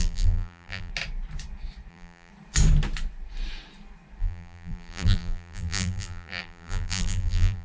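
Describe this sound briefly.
Irregular clicks and clacks of a caulking gun being squeezed and handled as all-weather adhesive is pushed into the stripped screw holes of a door handle fixing.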